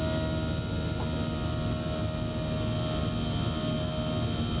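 Steady cabin drone of a Boeing 737-800 climbing after takeoff: its CFM56-7B turbofan engines give a low rumble overlaid with several steady whining tones, unchanging throughout.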